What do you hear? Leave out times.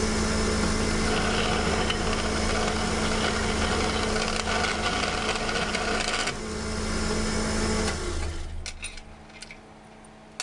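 An electric power tool running steadily under load.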